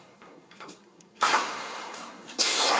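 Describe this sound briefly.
Manual metal lathe turning a brass banjo bolt, starting and stopping several times: a loud running and cutting noise.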